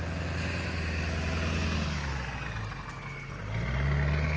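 Pickup trucks driving over a railroad crossing close by: a steady engine note that eases off past halfway, then a truck towing a trailer pulls past about three and a half seconds in, its engine note rising and getting louder.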